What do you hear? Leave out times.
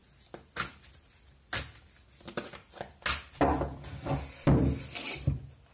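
Oracle card deck shuffled and handled.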